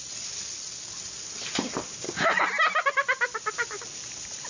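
Garden hose spraying water in a steady hiss, with a short run of rapid, pitched vocal sounds about halfway through.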